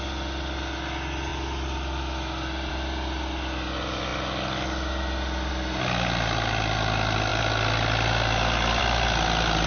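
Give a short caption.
Sonalika tractor's diesel engine working under load as it tries to pull a loaded trailer out of deep sand.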